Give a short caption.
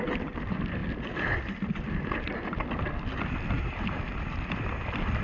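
Mountain bike riding fast down a wet gravel trail, heard from an action camera on the rider: wind on the microphone and the rumble of tyres over dirt and stones.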